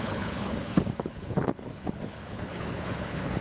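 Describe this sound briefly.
Aston Martin Vantage driving past in street traffic, its engine and exhaust making a steady low drone.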